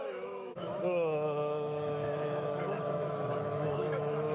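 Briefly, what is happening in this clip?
Football crowd chanting in unison: a short sung phrase.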